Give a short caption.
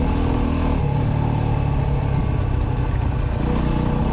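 Dirt bike engine running under the rider, loud and steady.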